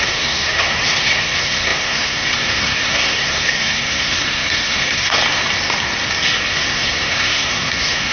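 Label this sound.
rain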